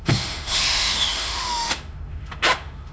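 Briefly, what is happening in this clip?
Cordless drill undoing screws on the cassette toilet housing.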